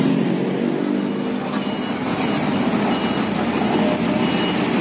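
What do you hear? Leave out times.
Diesel engines of Sakai road rollers running as they compact fresh asphalt.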